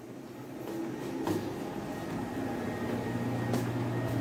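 Steady low machinery hum that gets louder about one and a half seconds in and then holds, with a faint knock or two.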